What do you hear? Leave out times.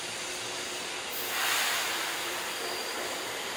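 An electric train moving on a station track.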